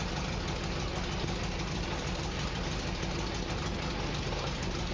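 M36 tank destroyer's engine idling steadily with a low, even rumble.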